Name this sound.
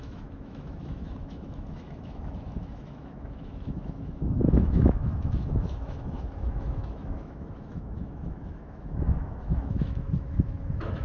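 cow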